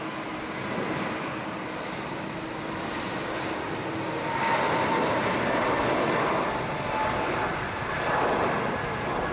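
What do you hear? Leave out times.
Jet engines of a Boeing 787 Dreamliner running steadily as it rolls down the runway after landing, its spoilers raised.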